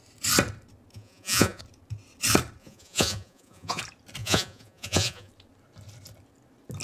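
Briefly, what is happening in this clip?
Santoku knife slicing through lotus root and kabocha squash onto a wooden cutting board: a steady run of crisp knife strikes.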